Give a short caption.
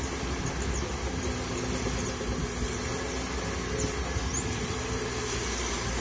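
Komatsu PC200 hydraulic excavator's diesel engine running steadily under load while it digs into soil with its bucket.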